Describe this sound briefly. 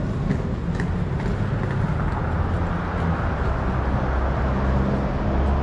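Road traffic on a city street: a steady low engine rumble.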